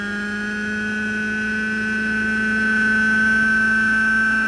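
Radio-controlled model helicopter's small glow-fuel engine and rotor running with a steady high-pitched drone. The pitch creeps up slightly near the start, and the sound grows a little louder about three seconds in as the helicopter lifts off the grass into a low hover.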